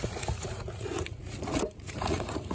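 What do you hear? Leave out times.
Hands rummaging through a cardboard box of discarded items: cardboard, plastic and fabric rustling and scraping.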